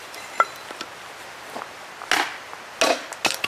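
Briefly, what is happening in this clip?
Hatchet splitting kindling on a wooden chopping block: a long series of sharp, irregularly spaced chops and knocks.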